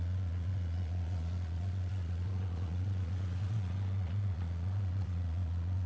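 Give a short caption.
Side-by-side utility vehicle's engine running steadily with a constant low drone.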